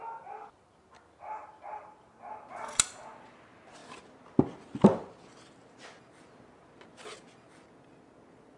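Workbench handling sounds while silicone sealant is squeezed from a small tube onto the ends of LED strips: a few short soft sounds, then a sharp click and, about a second and a half later, two loud knocks in quick succession.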